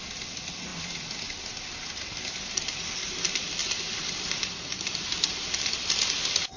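A model train running along its track close by: a steady hiss with many irregular small clicks from the wheels on the rails. It grows slightly louder, then cuts off abruptly just before the end.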